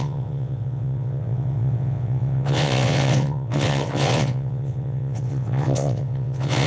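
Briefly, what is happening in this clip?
Industrial lockstitch sewing machine stitching in many short runs, starting and stopping, over a steady low hum.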